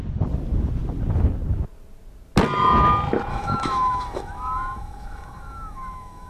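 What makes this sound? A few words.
cannon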